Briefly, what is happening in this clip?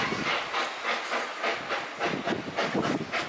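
Er-class 0-10-0 steam locomotive approaching under steam.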